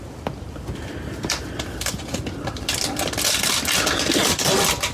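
Foil trading-card pack wrapper crinkling in gloved hands as it is torn open, faint at first and much louder from about three seconds in.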